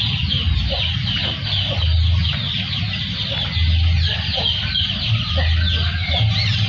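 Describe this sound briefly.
Chickens clucking with other birds chirping, over a steady high-pitched hiss.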